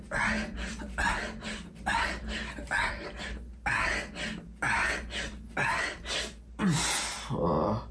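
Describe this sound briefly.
A man breathing hard and rhythmically through a set of push-ups.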